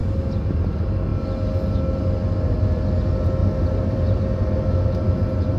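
Steady low rumble of an idling truck engine heard from inside the cab, with a constant mid-pitched hum over it.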